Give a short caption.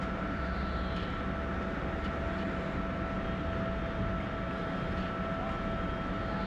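Bombardier Guided Light Transit trolleybus standing at a stop, its onboard electrical equipment giving a steady hum with a couple of held whining tones.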